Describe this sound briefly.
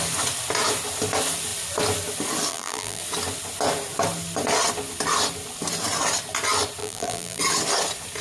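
Metal spatula scraping and knocking against an aluminium kadhai, stirring spices and mustard-garlic paste as they roast in hot oil, over a light sizzle.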